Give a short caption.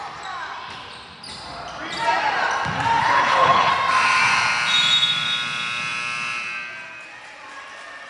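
Indoor basketball play echoing in a gymnasium: a ball bouncing on the hardwood, sneakers squeaking and voices calling out.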